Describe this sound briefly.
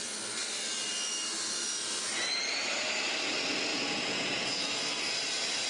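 Power saw cutting a strip of cocobolo: a table saw running steadily through the wood.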